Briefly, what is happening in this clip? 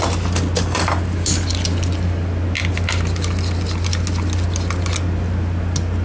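Irregular small clicks and taps of a screwdriver and plastic parts as a Logitech G604 wireless gaming mouse is unscrewed and its side panel taken off, with tiny screws set down on a silicone mat.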